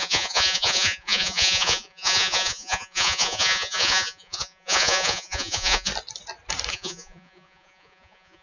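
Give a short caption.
Trading cards being handled and flicked through in the hands, card stock rustling and clicking against card, possibly with a foil pack wrapper crinkling.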